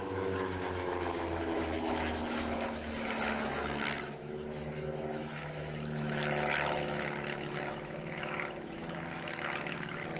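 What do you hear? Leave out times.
Piston engines and propellers of Van's RV-7 and RV-8 aerobatic planes, a steady drone whose pitch rises and falls again and again through the aerobatic manoeuvres, swelling louder and fading as they pass.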